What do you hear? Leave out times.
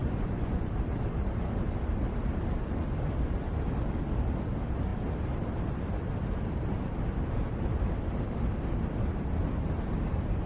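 A loud, steady rushing noise that does not change.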